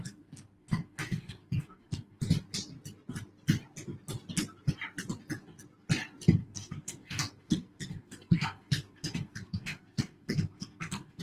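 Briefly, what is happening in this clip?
Feet landing on gym floor mats as two people jog on the spot.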